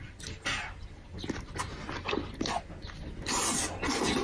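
Close-miked eating: biting into and chewing a soft slice of meat, with wet mouth clicks and smacking. There are two louder wet bursts near the end.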